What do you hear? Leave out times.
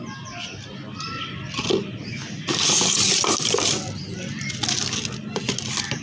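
Clear plastic wrapping crinkling and tearing as it is pulled off new water filter cartridges, in several bursts of rustling.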